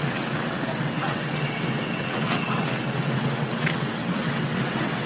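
Outdoor ambience: a steady high insect drone with short, high rising chirps repeating in quick runs of three or four, over a low steady hum.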